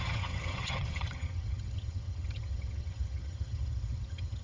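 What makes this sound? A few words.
wind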